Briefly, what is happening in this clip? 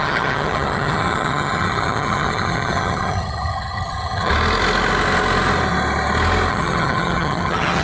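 Terex TLB 740S backhoe loader's diesel engine running and working, its note rising and falling in speed and load, with a few short sharp knocks.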